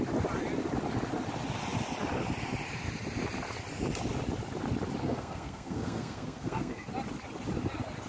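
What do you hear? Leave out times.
Wind buffeting the microphone over the wash of sea waves against a rocky shore.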